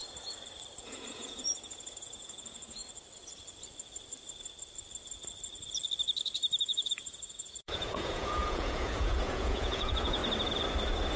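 Insects trilling: a faint, high, steady pulsing chirr that swells for about a second some five and a half seconds in. After an abrupt cut about seven and a half seconds in, a soft rustling noise with a few light clicks runs under the trill.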